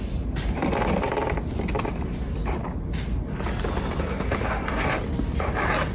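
Plastic snack bag crinkling as it is handled, loudest about half a second in, then softer rustling and crackling as small crunchy cocoa snack pieces are tipped from the bag into the mouth.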